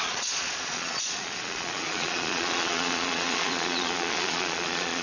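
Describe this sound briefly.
Transit buses running at a station stop: engines running, with several sharp hisses of air brakes.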